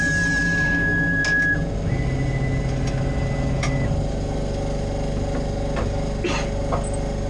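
Tormach 440 CNC mill's spindle spinning down at the end of a cut, its whine falling away in pitch. Then the axis motors whine steadily for a few seconds as the machine traverses to its end position, with a few sharp clicks.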